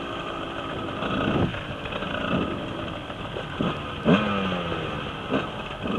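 Husqvarna 125 dirt bike engine heard from the rider's helmet, revving up and down over and over under throttle, its pitch rising sharply several times.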